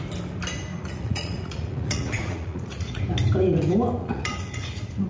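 Metal spoons clinking against soup bowls while eating, a scatter of light clinks.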